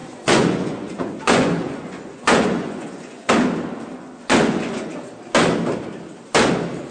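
Police battering a closed wooden apartment door to break it open: eight heavy blows, about one a second, each a sharp bang that rings out and fades.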